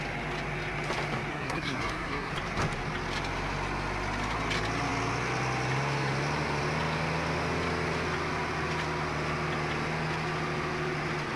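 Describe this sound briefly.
New Holland T6050 tractor engine running under load, heard from inside the cab, with occasional rattles and knocks.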